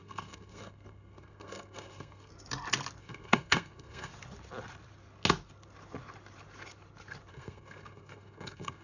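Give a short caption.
A cardboard shipping box being opened by hand: packing tape slit with a blade and torn away, and cardboard rustling, scraping and tearing in irregular bursts.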